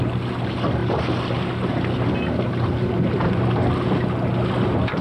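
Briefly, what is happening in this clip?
A faint steady hum.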